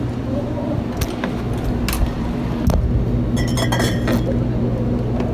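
Glass bottles clinking together as they are taken from a drinks cooler and handled, a cluster of ringing clinks about three and a half seconds in, after a loud knock about two and a half seconds in and a few lighter clicks, over a steady low hum.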